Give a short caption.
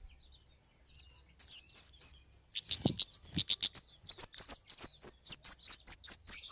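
Flowerpeckers (kemade) singing.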